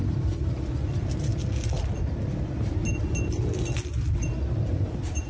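Light metallic jingling and clinking, with short high rings here and there and a sharper clink about four seconds in, over a low rumble of movement.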